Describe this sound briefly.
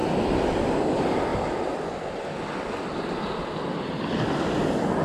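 Surf breaking on a sandy beach.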